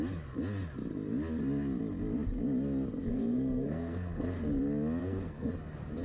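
Yamaha YZ250X two-stroke dirt bike engine under riding load, its pitch rising and falling again and again as the throttle is opened and closed through the trail. A few sharp knocks sound over it.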